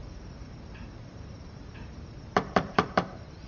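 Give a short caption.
Steady road noise inside a moving car at night.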